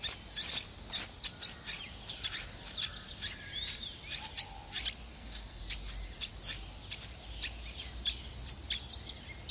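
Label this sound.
nestling birds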